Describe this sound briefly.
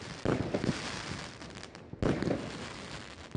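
A Pinto 'Sydney' compound firework cake (188 shots, 25–30 mm calibre) firing shot after shot.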